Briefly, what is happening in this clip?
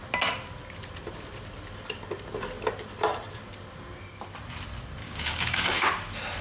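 Kitchen knife chopping sawi manis (choy sum) stalks on a wooden cutting board.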